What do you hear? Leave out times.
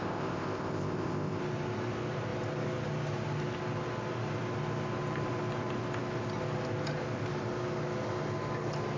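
Metal lathe running under power with flood coolant, cutting a bore through a round coupling blank: a steady gear whine from the headstock with coolant splashing off the spinning chuck.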